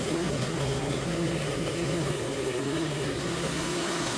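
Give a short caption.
MTD two-stage snowblower's Tecumseh engine running steadily under load while the auger and impeller chew through and throw heavy wet snow.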